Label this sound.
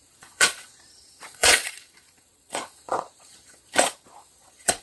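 knocks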